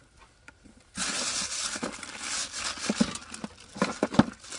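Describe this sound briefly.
A clear plastic bag crinkling and rustling as it is handled inside a small plastic cooler.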